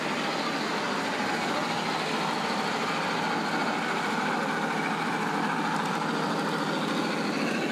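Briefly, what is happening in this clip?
G scale model train, a diesel locomotive pulling tank cars, rolling along the track with a steady rumble of wheels and motor.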